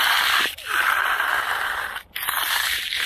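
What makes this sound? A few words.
concrete trowel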